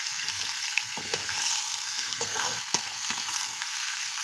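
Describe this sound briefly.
Chicken curry frying and sizzling in a pan while it is stirred, with frequent short scrapes and knocks of the stirring spoon against the pan.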